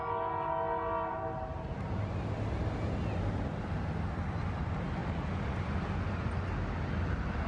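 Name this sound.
train horn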